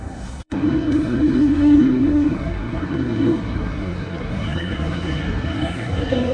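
Regional express train pulling into the platform: a steady rumble of the train with high whining tones that come and go, several at once in the second half. The sound cuts out for an instant about half a second in.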